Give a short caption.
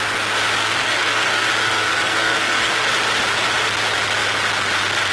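Formula 2000 race car's engine running at speed on track, heard through a camera mounted on the car beside the front wheel, with a dense wash of wind and road noise.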